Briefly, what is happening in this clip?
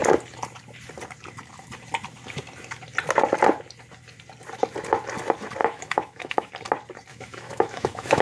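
A Shar-Pei and pit bull mix dog eating soft food from a bowl: a steady run of wet smacking, chewing and licking, with its tongue and muzzle working against the bowl. A few sharper, louder clicks stand out.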